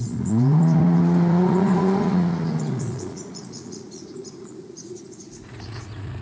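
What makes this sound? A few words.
car engine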